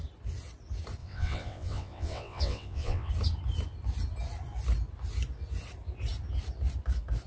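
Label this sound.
pottery scraping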